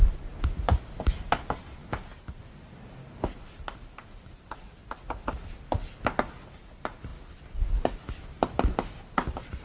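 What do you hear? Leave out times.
Chalk writing on a blackboard: a string of sharp, irregular taps and short scrapes as an equation is written.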